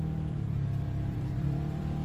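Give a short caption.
Polaris General side-by-side's engine running under the rider as it crawls along a rough dirt trail, its pitch rising and falling with the throttle.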